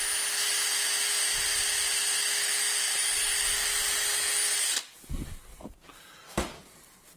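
Cordless drill spinning steadily at one speed with a constant whine for about five seconds, cleaning gasket residue off an engine block's surface, then stopping. A couple of knocks follow as the drill is set down on the steel bench.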